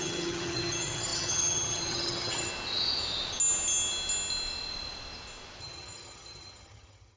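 Metal tube wind chimes ringing: scattered light strikes of high, clear tones that hang and die away, with one louder strike about three and a half seconds in. The sound fades out to silence near the end.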